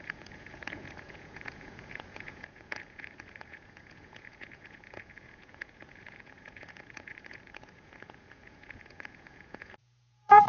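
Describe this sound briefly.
Rain pattering on the camera: a faint, dense run of small taps over a steady hiss.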